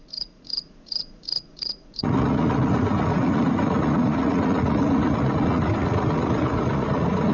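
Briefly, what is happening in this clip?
The small electric motor of a homemade miniature tractor running steadily.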